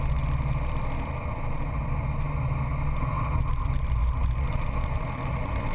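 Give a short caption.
The Peugeot 206 GTI S16's 2.0-litre four-cylinder engine pulls hard inside the cabin at racing pace, with road noise.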